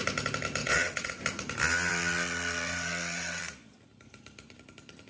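Mini superbike (pocket bike) engine revving hard, then held at a steady high rev. About three and a half seconds in it drops off sharply to a much quieter level.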